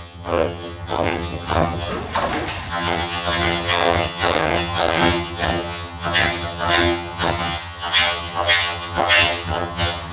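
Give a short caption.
Irregular light metallic clicks and clanks of hardware being handled at an engine hoist, with a few louder knocks scattered through.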